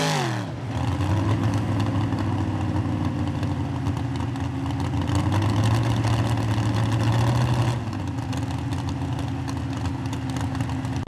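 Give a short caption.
Pulling truck engine at full throttle, its pitch climbing and wavering as it drags the sled.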